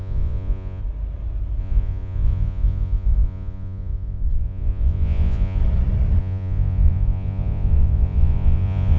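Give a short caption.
2018 Volvo XC90 D5 driving slowly, heard from inside the cabin: a steady low rumble of its four-cylinder diesel engine and tyres on the road.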